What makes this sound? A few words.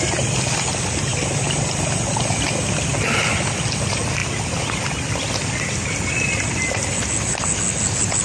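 flowing water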